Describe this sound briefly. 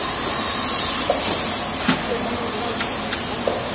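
Valve bag packing machine running: a loud, steady hiss with a machine hum underneath and scattered clicks and knocks.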